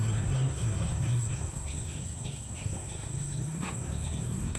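Insects in riverside forest droning steadily at a high pitch, with a short chirp repeated several times a second, over a low hum. Two faint clicks near the end.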